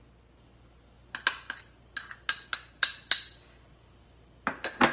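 Metal spoon clinking against white ceramic bowls while sugar is spooned and scraped into a bowl of matcha powder. There is a quick run of sharp, ringing clinks about a second in, then a few more near the end.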